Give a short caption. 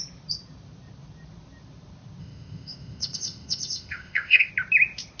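A songbird singing.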